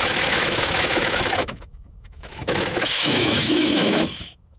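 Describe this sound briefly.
A handheld power cutting tool slicing through the steel roof pillars of a 1953 Chevy truck cab to chop the top.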